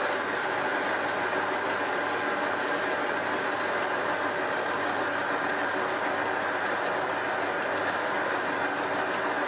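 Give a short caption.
Metal lathe running steadily under its gear drive, a constant whirring with several steady tones, while a boring bar takes a light tidy-up cut inside the workpiece's bore.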